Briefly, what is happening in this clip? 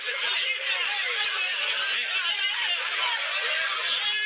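Large crowd of men shouting and calling all at once, many voices overlapping.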